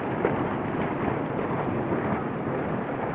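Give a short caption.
Steady rushing noise of wind and water aboard a racing sailboat, with a few sharp knocks.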